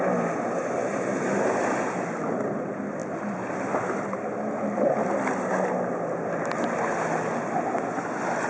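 Jet ski engine running steadily under the rush and hiss of the water spray it throws up as it carves hard turns.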